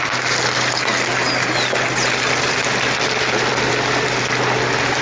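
Vehicle driving slowly on a wet dirt road: a low steady engine hum under the crackle and popping of tyres rolling over mud and small stones, with one sharp click just under half a second in.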